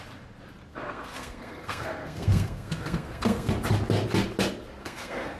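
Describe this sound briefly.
Quick footsteps climbing concrete stairs.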